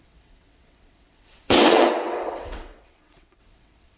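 A single yellow latex balloon bursting with one sharp bang about halfway through, followed by an echo that rings on for about a second in the bare room.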